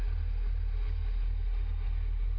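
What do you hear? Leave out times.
Steady, loud low rumble of a large container ship's diesel engine and its harbour tug's engines as they pass close by at slow harbour speed.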